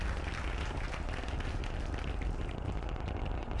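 Falcon Heavy's rocket engines in ascent: a steady, deep rumble with a crackling edge.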